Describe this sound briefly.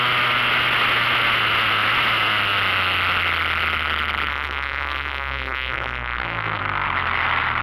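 Small motorcycle engine heard from on board.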